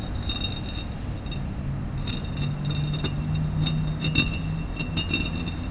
Siilotie, Oulu, Finland - Walking inside a defunct workshop
Walking inside a defunct workshop at nighttime. Stepping on various objects and moving them. Cars moving by on the nearby road. Zoom H5 and LOM Uši Pro microphones.
Pohjois-Pohjanmaa, Manner-Suomi, Suomi, 1 August 2020